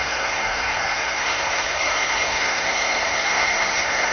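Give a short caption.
Handheld craft heat tool blowing steadily, a fan hiss with a high whine, as it dries wet paint and ink on a paper tag.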